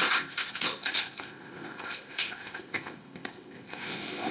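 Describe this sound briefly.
Serrated knife slitting packing tape and cardboard on a box: a run of irregular scraping rasps and sharp clicks.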